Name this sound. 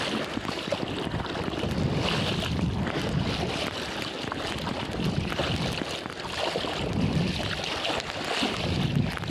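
sea waves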